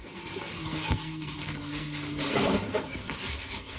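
Pokémon trading cards being flipped through by hand: faint, soft sliding and light taps of card against card.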